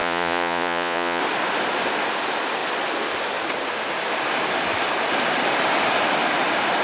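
Ocean surf breaking and washing over a sandy beach: a steady rush of water that eases slightly about halfway through and swells again afterwards.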